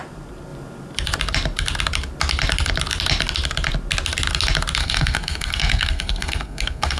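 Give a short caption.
Fast typing on a YC66 mechanical keyboard fitted with stock Cotton Candy light tactile switches and Artifact Noir keycaps.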